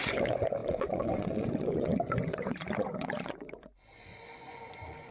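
Churning, gurgling water and bubbles with sharp ticks as an action camera plunges into the sea with a diver entering from a boat. The churn drops off abruptly about three and a half seconds in, leaving a quieter underwater hiss with faint steady tones.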